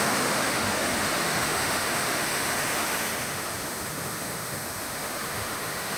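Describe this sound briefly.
Small ocean waves breaking and washing up the shore.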